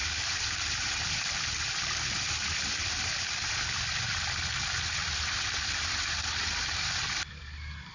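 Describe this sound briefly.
Small floating pond fountain spraying a jet that falls back onto the water: a steady, splashing hiss with a low rumble underneath.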